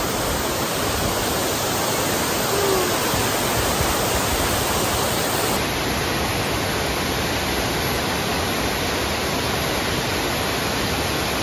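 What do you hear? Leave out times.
Waterfall water rushing in a steady, even roar.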